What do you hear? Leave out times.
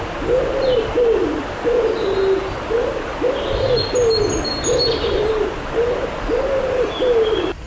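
A pigeon cooing.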